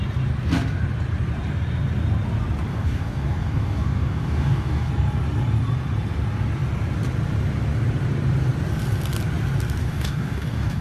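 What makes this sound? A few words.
street traffic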